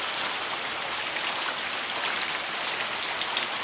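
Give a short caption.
Steady rain: a dense, even patter of raindrops with a constant hiss.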